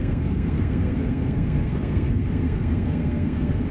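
Steady, loud cabin rumble of a Boeing 787-8 airliner during its landing rollout on the runway, decelerating with its spoilers raised.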